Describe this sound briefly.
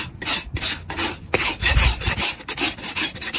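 Farrier's flat hoof rasp filing the bottom of an overgrown horse hoof, in a steady rhythm of back-and-forth scraping strokes.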